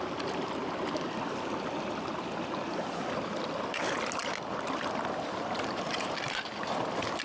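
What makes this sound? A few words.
stream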